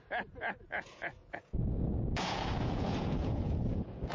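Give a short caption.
Oxygen-acetylene combustion cannon built on a concrete truck going off.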